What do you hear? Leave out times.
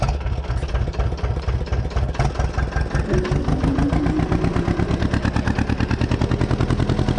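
Ursus C-330M tractor's two-cylinder diesel engine pulling a plough.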